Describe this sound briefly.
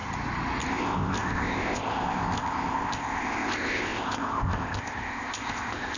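Road traffic on the adjacent road: a steady rush of tyres and engines.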